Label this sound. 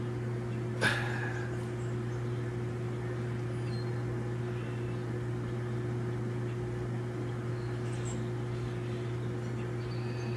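BB gun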